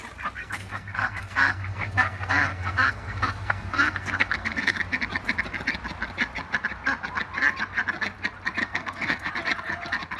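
A small group of domestic ducks quacking continuously in quick runs of short quacks.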